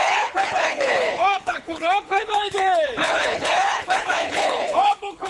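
A crowd of many voices shouting slogans together, in repeated rising and falling calls.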